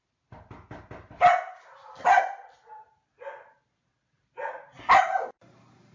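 A Komondor barking about five times, a few seconds apart, the first two and the last the loudest, after a few quick light taps.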